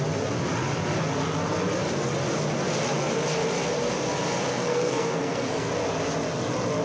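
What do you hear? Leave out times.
A field of dirt-track modified race cars racing at speed, their V8 engines making a loud, continuous din whose pitch wavers as the cars pass by and go round the track.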